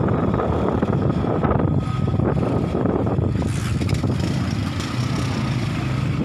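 Small motorcycle's engine running steadily while riding along a street, mixed with wind and road noise, easing off a little about three and a half seconds in.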